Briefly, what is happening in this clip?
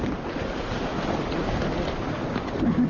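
Wind buffeting the camera microphone over water splashing and lapping around a kayak as it is paddled into the shallows and up to the shore.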